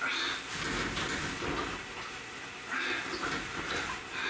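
Cotton towel rubbing a wet long-haired dog's coat during towel-drying after a bath: a few short scrubbing rustles with quieter gaps between, near the start, about three seconds in and near the end.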